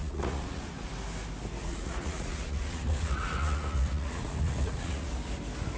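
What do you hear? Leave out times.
Cloth duster rubbing across a whiteboard in repeated wiping strokes as marker writing is erased.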